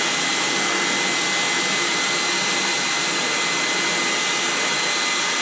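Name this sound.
air pump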